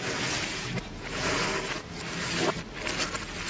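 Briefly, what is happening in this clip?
Hands stirring and spreading a pile of cardboard jigsaw puzzle pieces across a tabletop: continuous rustling and scraping in uneven strokes.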